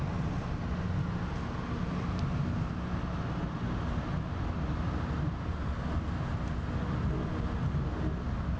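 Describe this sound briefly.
MBTA commuter rail train heard from inside a moving coach: a steady rumble with a constant low drone, and a few faint clicks from the wheels over the track.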